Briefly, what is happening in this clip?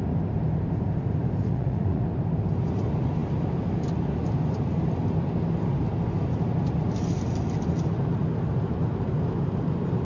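Cabin noise inside an Airbus A350-900, a steady, even low rumble of airflow and its Rolls-Royce Trent XWB engines.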